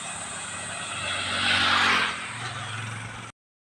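Motorbike ridden along a paved road: a low engine hum with tyre and wind noise, swelling to its loudest about two seconds in.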